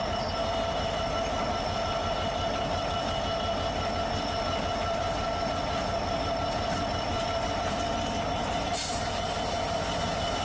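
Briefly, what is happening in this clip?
Class 66 diesel locomotive's two-stroke V12 working under power at speed alongside, a steady engine drone with a whine running through it. Heard from a car keeping pace.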